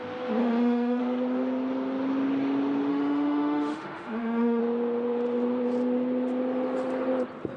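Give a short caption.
Porsche 997 GT2 and GT3 flat-six engines accelerating hard, one car after another. Each climbs in pitch through a gear, drops at the upshift and climbs again.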